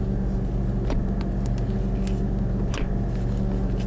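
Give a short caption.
Slime being worked with fingers in a small plastic cup.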